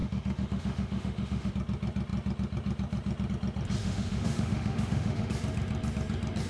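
Suzuki Boulevard M109R's fuel-injected 109 cubic inch V-twin idling through its custom exhaust, a steady, rapid pulsing beat.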